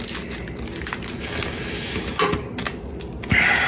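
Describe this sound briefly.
Foil wrapper of an NBA Hoops trading-card pack crinkling as it is handled and opened.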